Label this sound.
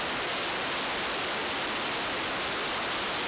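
wind noise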